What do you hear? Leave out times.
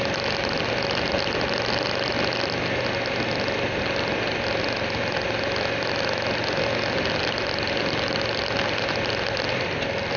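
Buell 1125R's liquid-cooled V-twin engine running at a steady road speed under a heavy, even rush of wind on the microphone.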